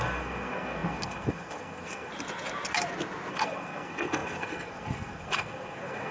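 Scattered light metallic clicks and clinks, about five sharp ones through the middle, from a hand tool and fingers working on the BMW E38 boot-lid hydraulic pump as its purge bolt is screwed in after bleeding the air out.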